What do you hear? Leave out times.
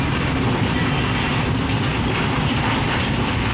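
Steady rain falling, with trucks and cars passing on a wet road and a constant low rumble of traffic under it.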